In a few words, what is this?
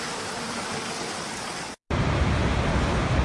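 waterfall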